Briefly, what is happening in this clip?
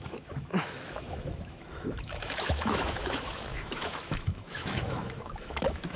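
Water splashing and sloshing around a hooked kingfish at the surface beside a jet ski, with a few short knocks.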